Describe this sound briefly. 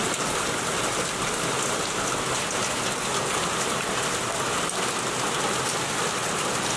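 Hail mixed with heavy rain falling on paving and grass: a dense, steady patter of countless small impacts.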